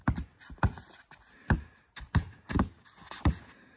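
A basketball being dribbled on a wooden deck-board court: about six bounces, each a hollow thump off the boards, roughly one every half second to second.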